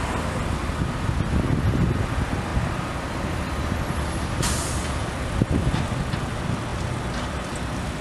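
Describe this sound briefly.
Heavy diesel machinery running steadily as a Caterpillar 336E excavator works a demolition grapple.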